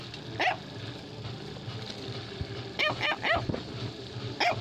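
Short, high yipping barks: one near the start and another just under half a second in, then a quick run of about four around two and a half seconds in and another run of about four near the end.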